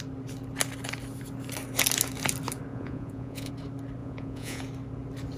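Foil wrapper of a Pokémon card booster pack crinkling and tearing in the hands. It goes in a few short crackles, with the loudest rustle lasting about half a second near the middle. A faint steady low hum runs underneath.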